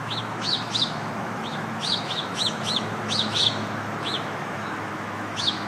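A small bird chirping: about a dozen short, high chirps in quick, uneven succession, then a pause and one more chirp near the end.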